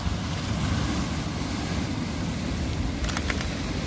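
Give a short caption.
Sea waves breaking on rocks and washing up a pebble beach, with wind rumbling on the microphone.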